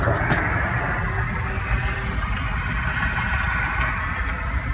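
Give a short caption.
Low, steady background rumble with a few faint clicks and no speech.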